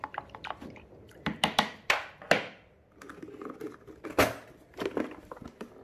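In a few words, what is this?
stirring liquid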